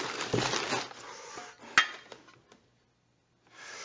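Packing paper rustling and crinkling as a hand digs through a cardboard box of transmission parts, dying away after about a second and a half. Then one sharp clink about two seconds in, as parts knock together.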